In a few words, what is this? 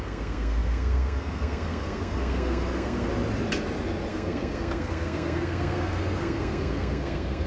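background noise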